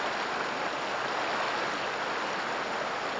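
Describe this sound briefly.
Shallow river water rushing and rippling over rocks, a steady noise with no pauses.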